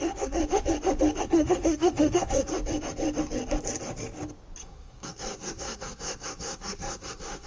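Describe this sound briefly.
Hand saw cutting through upright wooden wall posts to level their tops, in fast back-and-forth strokes. The sawing comes in several long bouts broken by short pauses.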